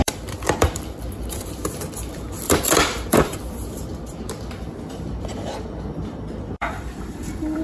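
Cardboard pasta box being torn open along its perforated flap: a few sharp papery rips and clicks, the loudest around two and a half seconds in. Near the end, a kitchen knife tapping on a wooden cutting board as greens are chopped.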